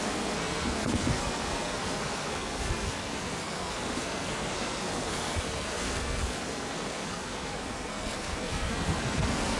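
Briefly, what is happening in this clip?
Steady rushing noise of wind on the microphone.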